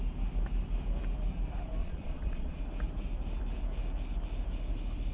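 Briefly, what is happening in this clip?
A chorus of cicadas.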